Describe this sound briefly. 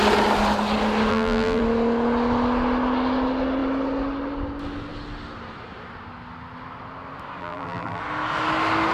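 Engine of a camouflaged Audi S5 Cabriolet prototype accelerating hard.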